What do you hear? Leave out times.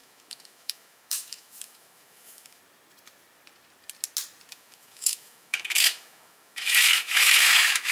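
Plastic Lego Technic tread links clicking and clattering as they are handled.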